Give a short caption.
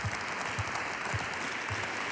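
Small seated audience applauding, a steady patter of many hands clapping.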